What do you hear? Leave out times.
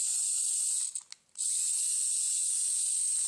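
Small hobby servos driving a robot's mecanum wheels, a steady high-pitched whir.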